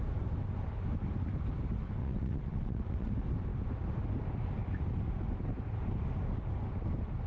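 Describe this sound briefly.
Steady rushing wind noise on a bicycle-mounted camera's microphone while riding at racing speed.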